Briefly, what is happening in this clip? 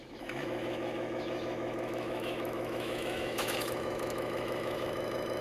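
Simulated truck engine sound from the Tamiya Hilux High-Lift RC truck's onboard sound unit. It alternates between a quiet idle and a louder running note.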